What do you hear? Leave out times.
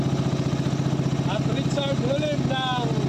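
Small engine of a motorized outrigger boat (bangka) running steadily under way at a constant speed, a low even drone.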